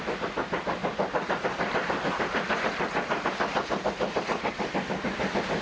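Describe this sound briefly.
Double-headed steam locomotives, BR Standard Class 7 4-6-2 No. 70000 Britannia leading, working a passenger train under steam. A rapid, continuous beat of exhaust chuffs grows steadily louder as the train approaches.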